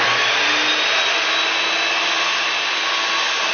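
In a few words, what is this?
circular saw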